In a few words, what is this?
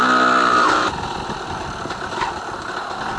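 dirt bike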